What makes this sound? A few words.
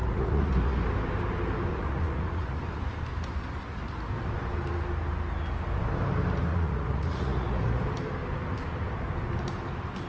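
road traffic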